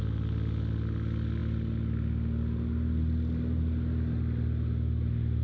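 Cessna 180's six-cylinder engine and propeller running at full takeoff power, a steady drone.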